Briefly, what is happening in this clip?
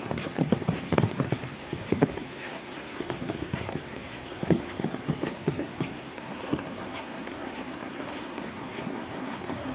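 Heavy rain falling steadily.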